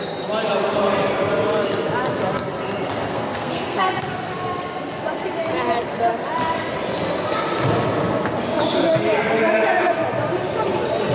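A handball bouncing and thudding on a wooden sports-hall floor during play, with voices and shouts echoing through the hall. A referee's whistle tone cuts off about half a second in.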